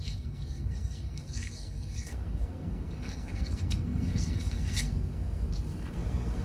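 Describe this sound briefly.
Chopsticks rubbed and raked through hair: a run of soft scratching strokes with light clicks of the sticks.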